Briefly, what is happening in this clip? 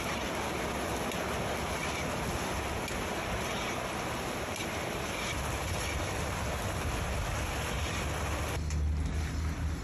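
Raw banana slices deep-frying in a wide kadhai of hot oil, sizzling hard just after salt water has been poured in, with a few sharp clicks of the metal stirring rod against the pan.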